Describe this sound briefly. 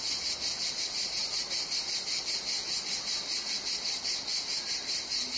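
Cicadas singing: a steady, high, shrill buzz with a fast, even pulsing throb.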